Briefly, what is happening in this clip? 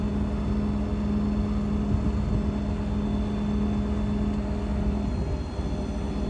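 An engine running steadily at a constant speed.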